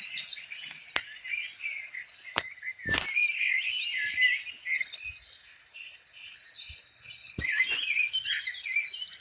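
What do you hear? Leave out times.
Many small birds chirping and singing together in a dense, busy chorus of high chirps, with a few sharp clicks here and there.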